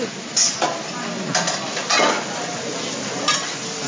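Chicken, meat, lobster and mushrooms sizzling on a teppanyaki griddle in a steady hiss, with several sharp clicks and scrapes of a metal spatula on the hot plate.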